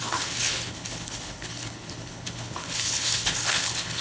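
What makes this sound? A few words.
plastic gloves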